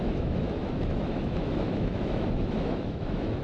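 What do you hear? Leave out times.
Steady rushing wind noise on a rider-mounted camera's microphone while the horse moves at speed across a cross-country course.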